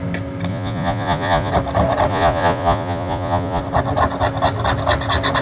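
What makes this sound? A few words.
blade scraping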